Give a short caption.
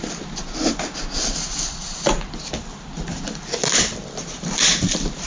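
Package being unwrapped: packing tape and plastic wrap picked at and peeled off a cardboard box, with cardboard and plastic rustling and scraping under the hands.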